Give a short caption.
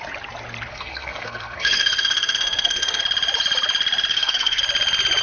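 A red-crested woodpecker's rapid, even-pitched rattling trill.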